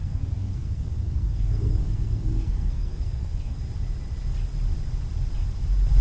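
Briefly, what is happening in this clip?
A steady low rumble of background noise with no speech, the same rumble that runs under the talk on either side.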